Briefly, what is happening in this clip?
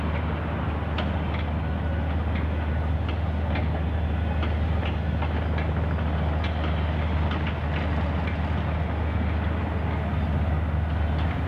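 Peppercorn A1 Pacific steam locomotive running light along the main line: a steady low rumble with scattered sharp rail clicks.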